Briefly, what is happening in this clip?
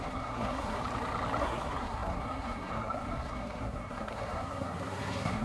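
Mercury OptiMax 250 two-stroke V6 outboard running at low speed as the bass boat idles away from the dock, slowly growing fainter as it moves off. Wind buffets the microphone.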